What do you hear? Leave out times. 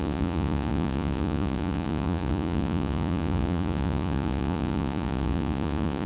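Boeing 757-200 cabin noise on descent, heard inside the cabin beside the wing-mounted jet engine: a steady jet-engine and airflow rush with a low hum and a faint high whine, unchanging throughout.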